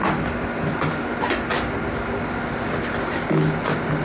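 Tarot cards being handled: a deck shuffled in the hands and cards laid on the table, giving a handful of short card snaps and taps, the loudest a little before the end.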